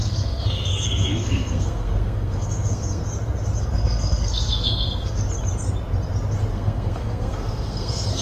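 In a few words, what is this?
birds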